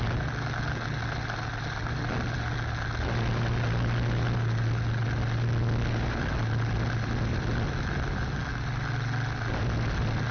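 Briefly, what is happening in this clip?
Tarot Y550 hexacopter's motors and propellers humming steadily in flight, heard close up from on board.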